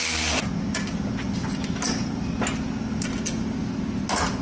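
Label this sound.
cordless ratchet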